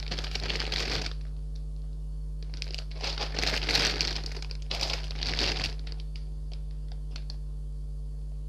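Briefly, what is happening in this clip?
Clear plastic bags of model-kit runners crinkling as they are handled, in about six separate bursts with pauses between. A steady low hum runs underneath.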